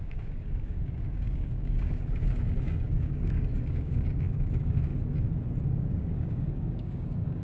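Low, steady rumble of a car on the move, heard from inside the cabin: road and engine noise, a little louder from about one and a half seconds in.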